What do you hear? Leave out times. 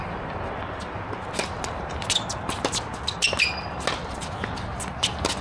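Tennis balls being hit and bouncing on a hard court: a scattered series of sharp pops.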